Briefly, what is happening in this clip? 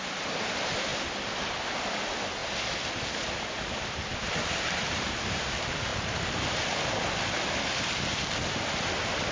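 Ocean surf washing in and breaking over rocks and sandstone ledges, a steady rushing wash that swells and eases with the waves.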